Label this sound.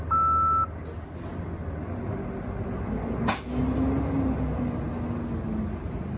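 distributor truck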